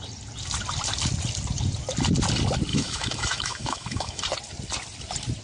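Hands sloshing and squelching in shallow, muddy water as wriggling eel-like fish are grabbed, with irregular splashes and wet slaps, loudest about one and a half seconds in.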